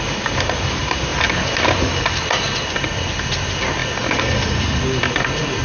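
Scattered light clicks and taps over a low steady hum, the sharpest click about two seconds in, typical of a handheld camera being handled and moved.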